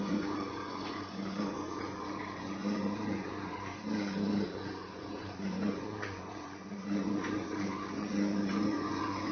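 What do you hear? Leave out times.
Electric stand mixer's motor running steadily as its dough hook kneads a stiff bread dough in a stainless-steel bowl.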